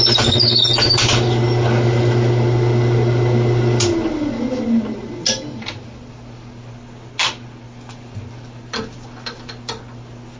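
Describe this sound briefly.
Wood lathe running at about 450 rpm while a 5/8 drill bit in the tailstock chuck bores through an acrylic pen blank.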